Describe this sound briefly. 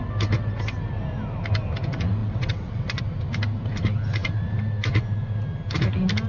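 Calculator keys being pressed in an irregular run of short, sharp clicks as a sum is tallied, over a steady low hum.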